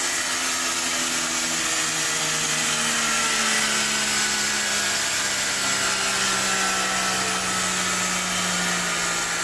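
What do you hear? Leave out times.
Heavy-duty pneumatic barrel pump's air motor running steadily while pumping liquid through its hose: a strong, even hiss with a faint whine that drifts slowly in pitch.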